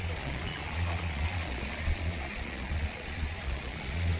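Steady outdoor rumble and hiss, like wind on the microphone, with two short high chirps about one second and two and a half seconds in.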